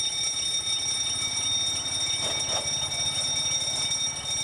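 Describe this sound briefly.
Vietnam Railways D19E diesel-electric locomotive arriving at a platform.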